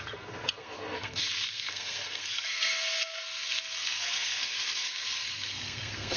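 Chopped onions sizzling as they fry in a steel pot, stirred with a wooden spoon; the sizzle starts about a second in, after a few light clinks. A short steady tone sounds briefly about halfway through.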